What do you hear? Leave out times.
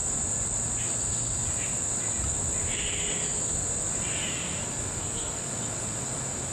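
A steady, high-pitched drone of insects calling.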